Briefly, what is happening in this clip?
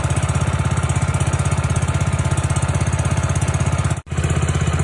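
Small Robin 3.5 hp petrol engine running steadily at working speed, driving a power sprayer pump.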